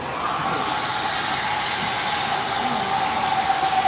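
A machine comes on abruptly and runs with a steady rush of air and a steady mid-pitched whine.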